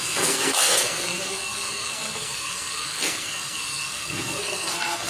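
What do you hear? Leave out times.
Large floor tiles being handled and set down.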